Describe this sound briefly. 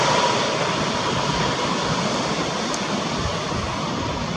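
Twin-engine turboprop airliner on final approach passing low overhead.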